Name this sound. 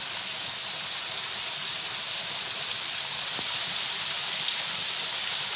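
ambience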